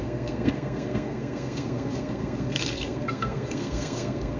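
Someone biting into and chewing a crisp tostada close to the microphone, with two bursts of crunching about two and a half seconds in and again near the end, over a steady low hum.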